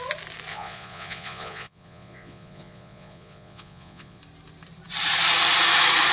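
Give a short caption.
Rice frying in a non-stick pan, stirred and scraped with a wooden spatula in small clicks and scrapes.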